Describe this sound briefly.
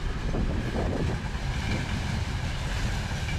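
VL11M electric locomotives and a long freight train passing close by.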